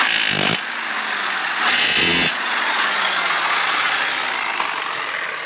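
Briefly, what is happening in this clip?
Electric chipping hammer pounding against the centre of a steel car wheel in about eight short bursts, its motor winding down after each one. The hammering is meant to break a wheel free where it has rusted onto the hub.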